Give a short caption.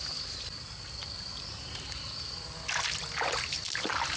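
Rubber boots wading through shallow muddy water, sloshing and splashing in several bouts as a hand reaches in to pick snails off the bottom. A steady high thin tone runs underneath.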